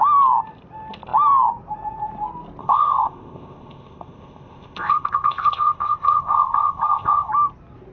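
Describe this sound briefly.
Zebra dove (perkutut) cooing: a quick run of short, even notes, a burry note.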